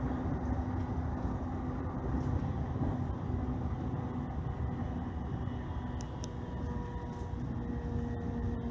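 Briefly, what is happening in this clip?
JR East E531-series electric multiple unit running between stations: a steady rumble of wheels and running gear with a constant low hum.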